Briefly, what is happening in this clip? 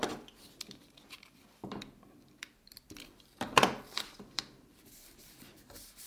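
Paper planner stickers being handled, peeled and pressed down on the page: irregular rustling and crackling.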